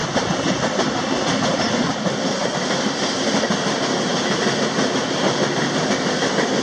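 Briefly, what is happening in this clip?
Freight car rolling along the rails, heard from aboard the moving train: a loud, steady rolling noise of wheels on track mixed with rushing air, with scattered faint clicks.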